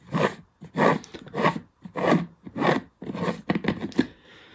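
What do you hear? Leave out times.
Plastic screw lid being twisted off a large glass jar.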